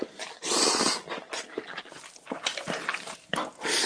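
Spicy instant noodles being slurped: a long loud slurp about half a second in and another near the end, with chewing and small wet mouth clicks between.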